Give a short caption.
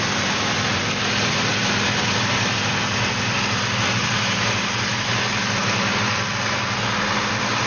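Heavy farm machinery engines running steadily.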